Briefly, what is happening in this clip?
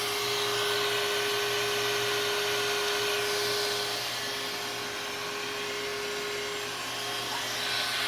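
Milling machine spindle running with a steady whine as an end mill cuts a flat along a pen cap under power feed.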